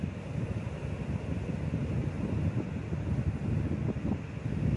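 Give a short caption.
Wind blowing on the microphone in low, gusty rumbles over the steady wash of small sea waves breaking onto a sandy beach.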